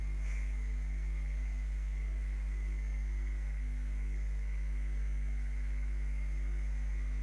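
Steady electrical mains hum with a faint hiss, from the recording setup, with a brief click right at the start.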